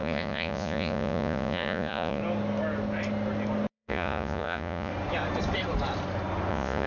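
Bus engine and road noise droning steadily inside the cabin while cruising at highway speed, with a brief break about halfway through.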